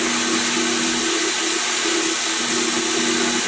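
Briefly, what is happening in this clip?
Abrasive blast gun in a blast cabinet, hissing steadily as it strips paint and rust from a pressed-steel toy truck part, over a steady low hum.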